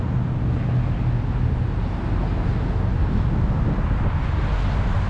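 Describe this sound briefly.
Strong wind buffeting the microphone with a steady low rumble, over traffic passing on a wet road that swells and fades a couple of times.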